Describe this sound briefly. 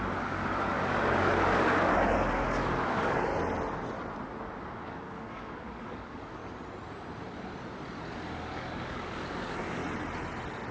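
A car passing by on the street.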